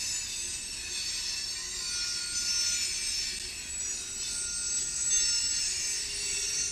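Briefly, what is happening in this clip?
Freight train cars rolling past, their steel wheels squealing in several steady high-pitched tones over a low rumble.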